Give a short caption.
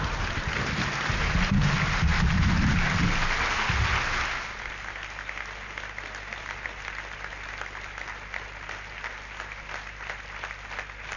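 Audience applauding.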